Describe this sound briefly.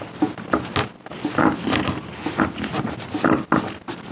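Hands tying fishing line into a uni knot on a swivel close to the microphone: soft rustling broken by about five short taps and rubs.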